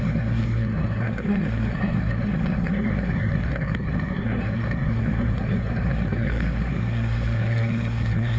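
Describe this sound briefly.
John Deere D140 lawn tractor's engine running steadily under load, driving a snowblower attachment that throws snow out of its chute. A loud, even engine hum with no change in speed.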